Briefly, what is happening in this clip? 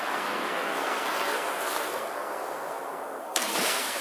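A rushing, water-like noise that swells and ebbs, with a few sharp clicks.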